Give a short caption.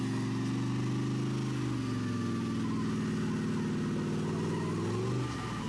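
Vehicle engine running hard during the recovery of a Jeep bogged nose-deep in mud. It holds a steady high note whose pitch dips and climbs back several times.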